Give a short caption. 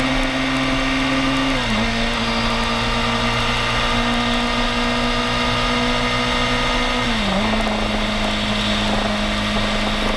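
Vehicle engine pulling under acceleration.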